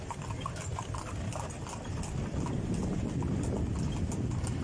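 Two carriage horses' hooves clip-clopping on an asphalt road in an even beat, about three strikes a second, as they pull the carriage. A low rumble runs beneath and grows louder from about halfway.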